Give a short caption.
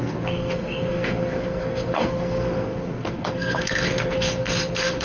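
Aerosol spray paint cans hissing in many short bursts and a few longer sprays, with now and then a sharp clink of a round metal lid or plate being set down on the painting as a mask.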